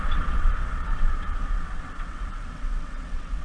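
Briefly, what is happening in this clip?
Car driving, heard from inside the cabin: a steady low rumble of road and engine noise with a hiss of wind and tyre noise above it.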